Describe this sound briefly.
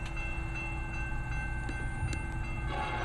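Grade-crossing warning bell ringing as the gate arm comes down, over a low rumble.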